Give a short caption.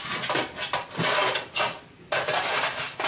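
Metal fireplace tool clinking and scraping against a metal tray and grate while raking embers and knocking firewood about, in irregular clanks and knocks.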